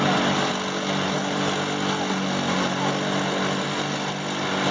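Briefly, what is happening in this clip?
Two ATV engines running hard at high revs as the quads drive through deep, watery mud.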